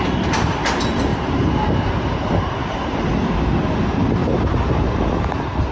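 New York City subway train running on the rails, a steady rumble with a few sharp metallic clicks from the wheels and track.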